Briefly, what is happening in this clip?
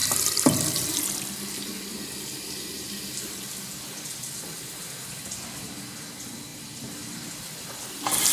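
A faucet running into a Kohler sink basin, with steady water splashing.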